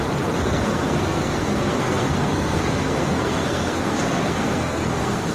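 Steady, even hiss of background noise with no distinct events, slowly fading a little toward the end.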